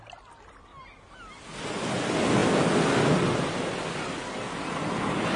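Ocean surf: a steady wash of waves breaking on a beach, swelling in about one and a half seconds in. A few faint bird chirps come just before it.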